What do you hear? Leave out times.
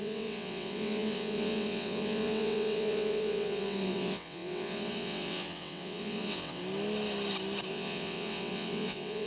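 Snowmobile engine revving hard while climbing a steep snow chute, its pitch rising and falling with repeated throttle changes under a steady hiss.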